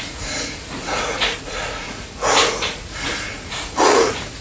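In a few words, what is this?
breathing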